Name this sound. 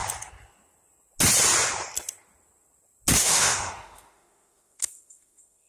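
revolver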